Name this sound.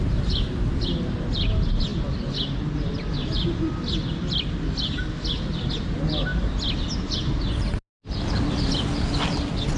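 bird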